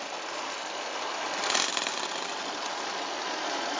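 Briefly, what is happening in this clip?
Hand-held electric starter spinning the tiny single-cylinder gasoline engine (3/8" bore, 1/2" stroke) of a model locomotive, cranking in repeated surges.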